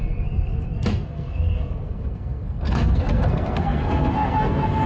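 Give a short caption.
Moskva-2020 metro train standing at a platform.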